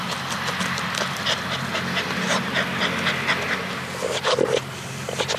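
Jack Russell terrier panting, over a steady low hum, with a short louder sound about four and a half seconds in.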